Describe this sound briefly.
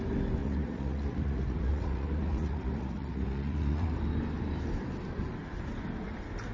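Road traffic on a wide city avenue.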